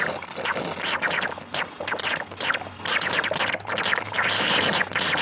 Bolton Hill, Baltimore, MD, 美国 - Stack?
MD, USA, 4 December 2016